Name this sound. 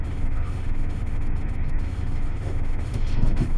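snow geese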